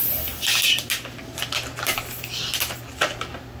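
Hard dried wasabi peas clicking irregularly as they are counted out and moved about on plates by hand, with a brief rustle of the plastic snack bag being handled.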